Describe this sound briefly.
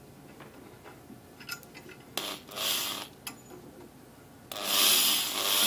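Corded electric drill-driver running in short bursts as it turns a small bolt into a metal control housing, with a hissing, grinding whirr. Three runs.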